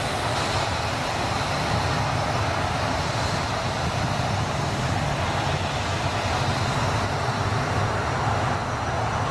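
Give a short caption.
Boeing 737-800's CFM56 turbofan engines running at low taxi power: a steady jet rumble with a thin high whine over it.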